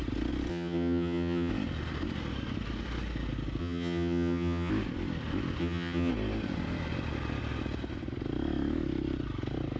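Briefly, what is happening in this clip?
2023 Husqvarna 350 FX's single-cylinder four-stroke engine pulling the dirt bike along a trail, its revs rising and falling over and over with the throttle.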